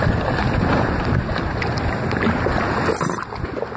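Lake water sloshing and lightly splashing around a hand that holds a fish in the water beside a kayak while releasing it, with a brief louder swish a little after three seconds in.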